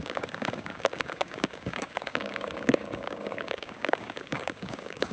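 Footsteps crunching on loose gravel as a person walks uphill, a steady irregular crackle of stones shifting underfoot.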